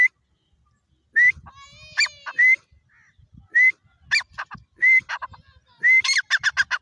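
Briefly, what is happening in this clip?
Grey francolin (dakhni teetar) calling.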